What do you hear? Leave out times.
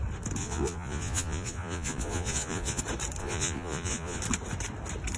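A horse's hoofbeats, faint and irregular, over a low rumble.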